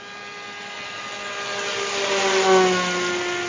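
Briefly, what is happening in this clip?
Bixler 2 RC plane's electric motor and pusher propeller whining as the plane makes a low pass.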